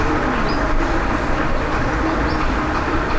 park window - brass band, winds, church bells ...